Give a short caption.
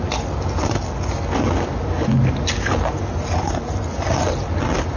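Close-miked crunching and chewing of frosty ice: dense, irregular sharp crunches and crackles as the ice is bitten and broken up in the mouth, over a low steady hum.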